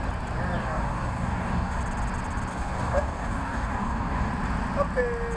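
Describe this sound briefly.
A steady low rumble of outdoor background noise throughout, with a few short, soft voice sounds now and then.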